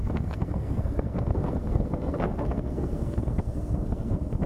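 Wind buffeting the microphone: a loud, uneven low rumble that rises and falls in gusts.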